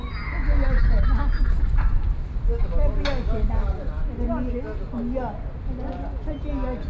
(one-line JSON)
{"title": "SiPing Park, Taipei City - in the Park", "date": "2014-04-04 16:21:00", "description": "Kids play area, Voice chat between elderly, Holiday in the Park, Sitting in the park, Traffic Sound, Birds sound\nPlease turn up the volume a little. Binaural recordings, Sony PCM D100+ Soundman OKM II", "latitude": "25.05", "longitude": "121.53", "altitude": "15", "timezone": "Asia/Taipei"}